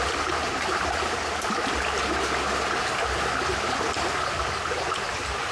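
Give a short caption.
Stream water flowing and trickling steadily, with a few isolated sharp clicks.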